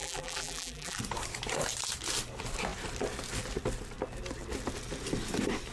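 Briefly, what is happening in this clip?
Plastic shrink wrap being torn and crinkled off a sealed trading-card hobby box, in spells of crackling.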